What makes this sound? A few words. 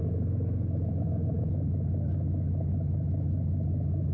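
boat engine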